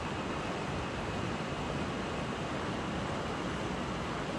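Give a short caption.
Mountain stream rushing: a steady, fairly loud wash of water noise that holds unchanged throughout.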